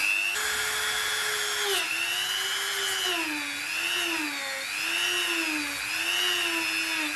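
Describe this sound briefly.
Dremel rotary tool spinning a polishing wheel against the metal cylinder of a toy revolver: a high whine whose pitch wavers as the wheel is pressed to the metal.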